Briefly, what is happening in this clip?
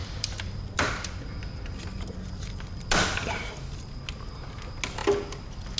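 A few scattered sharp knocks and clicks of hands handling plastic and metal parts around a car's radiator and front end.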